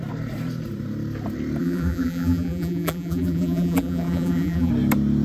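A motor vehicle engine running and growing louder, with a few sharp knocks of a cleaver chopping fish on a wooden block.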